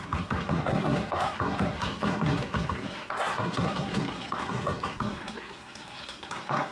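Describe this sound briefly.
Chef's knife chopping parsley on a wooden cutting board, in quick runs of sharp chops, over the steady sizzle of breaded cod deep-frying in oil.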